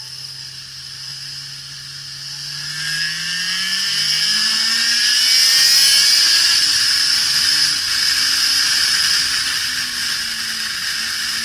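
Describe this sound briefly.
Suzuki GSX-R1000 K5 inline-four engine under way on track, its pitch falling and rising again and again through corners and gear changes, with heavy wind rush over the microphone. The loudest stretch.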